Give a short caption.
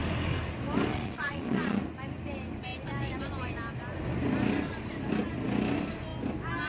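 Long-tail boat's engine running steadily under people talking close by.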